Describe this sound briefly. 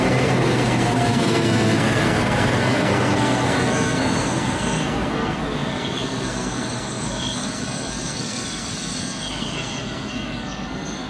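Trains at a station platform.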